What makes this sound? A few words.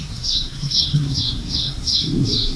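chirping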